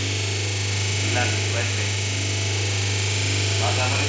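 A steady low electric hum from a running paper-plate making machine, with faint voices over it.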